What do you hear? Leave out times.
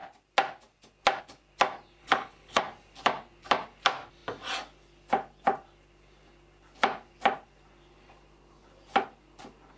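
A cleaver-style kitchen knife chopping soft vegetable on a cutting board.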